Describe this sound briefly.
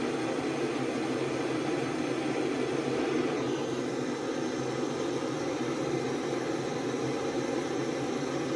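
Hand-held gas torch burning steadily with a continuous rushing noise, heating a steel rear-drive part so it expands for shrink-fitting onto an ice-chilled shaft.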